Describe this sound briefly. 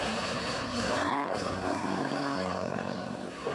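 Diabolo 700 radio-controlled helicopter in flight, its rotor and drive whining and rising and falling in pitch as it swoops and passes overhead.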